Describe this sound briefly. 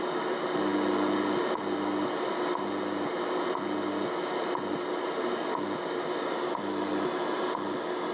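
Shortwave time-signal broadcast from a Realistic DX-66 receiver's speaker.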